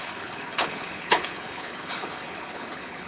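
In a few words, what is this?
street ambience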